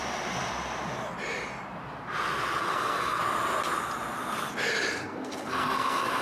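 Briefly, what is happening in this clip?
Laboured breathing of a man with COPD, close to the microphone.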